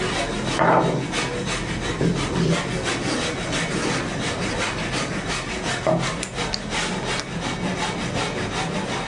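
A hand tool rubbed rapidly back and forth over a small wooden kumiko strip held in a jig, a quick run of short rasping strokes at several a second. A sharper knock of wood on wood comes about half a second in, and a lighter one later.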